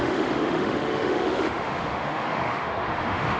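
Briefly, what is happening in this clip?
Steady motorway traffic noise from a queue of lorries and passing vehicles.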